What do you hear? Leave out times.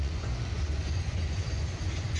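Double-stack container train's well cars rolling past on a curve: a steady low rumble of wheels on rail.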